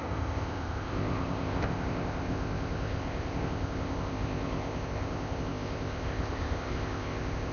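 Steady low rumble and hiss of city street traffic, with a faint tick about two seconds in.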